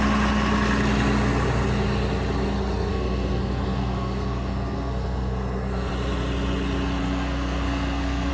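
Flatbed tow truck's engine idling steadily: a low, even drone with a steady hum over it.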